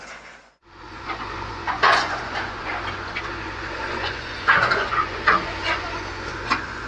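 Backhoe loader's diesel engine running steadily, starting about half a second in, with several loud clattering bangs as its bucket tears down a roadside shop's timber, sheeting and debris.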